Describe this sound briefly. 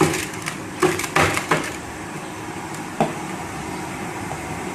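Plastic container of sticky rice being tapped against an aluminium steamer pot to knock the grains loose onto the steaming tray.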